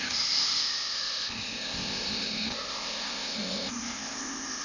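Cordless drill-driver driving screw-in dowels into wooden furniture rails: a steady motor whine that sags slightly in pitch under load, with small steps in level a few times.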